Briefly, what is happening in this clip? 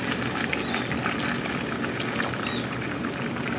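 Beaten egg poured into a hot stainless frying pan over fried beef and scallions, sizzling and crackling steadily.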